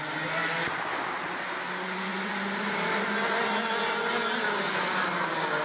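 A pack of racing go-karts on track, several kart engines running at once and getting steadily louder as they approach, their pitches rising and falling through the corners.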